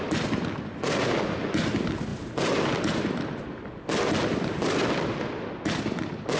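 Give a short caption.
Consumer firework cakes firing.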